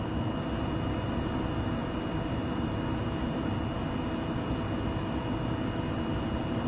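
Steady hum and air rush of lab equipment fans and ventilation, with a couple of constant whining tones and a few faint light ticks.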